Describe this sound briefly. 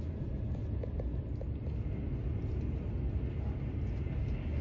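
Cabin noise inside an IRYO Frecciarossa 1000 high-speed train running at speed, around 300 km/h: a steady low rumble.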